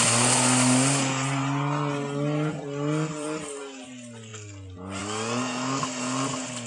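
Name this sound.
car engine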